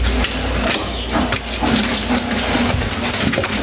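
Cloth being rubbed and scrubbed over the wet plastic liner and frosted walls of a defrosted chest freezer, in irregular rubbing and scraping strokes.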